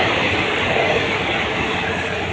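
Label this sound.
train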